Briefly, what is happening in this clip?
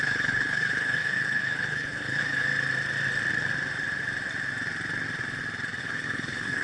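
Dirt bike engine running steadily while the bike is ridden over a gravel track, heard from a helmet-mounted camera, with a constant high whine over the engine note.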